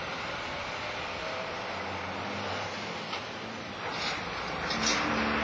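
Truck engine and tyres as a white cab-over truck pulls through a roundabout and passes close by, growing louder as it nears.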